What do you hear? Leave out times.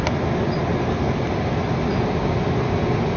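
Oil furnace blower running, a steady rush of air and motor hum.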